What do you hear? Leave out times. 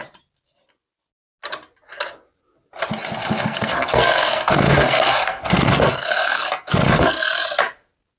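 Ryobi Expand-It two-stroke trimmer engine turned over by hand with a pulled cord, with no recoil starter fitted.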